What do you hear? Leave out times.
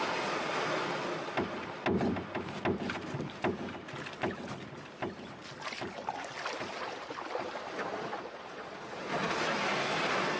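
Noise passage of an experimental industrial track: a rushing hiss scattered with clicks and crackles.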